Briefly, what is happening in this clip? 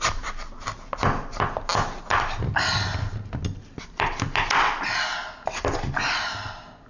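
Kitchen handling sounds.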